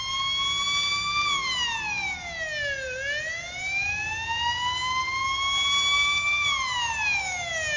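Police car siren in a slow wail, sweeping up and down in pitch twice before cutting off suddenly about seven and a half seconds in. A low vehicle rumble runs underneath.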